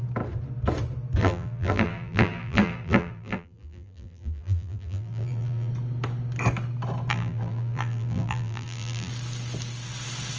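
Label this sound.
frying pan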